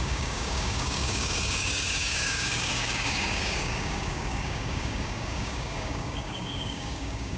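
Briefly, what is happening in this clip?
Road noise heard from inside a moving car: a steady low rumble of engine and tyres, with traffic around.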